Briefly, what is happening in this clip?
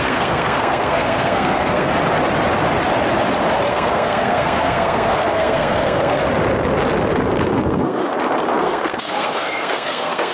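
Steel roller coaster train running at speed: wind buffets the small action-camera microphone over a steady roar of wheels on the track.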